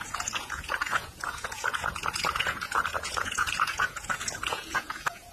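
A cat licking the inside of a clear container: a quick, irregular run of wet licking clicks.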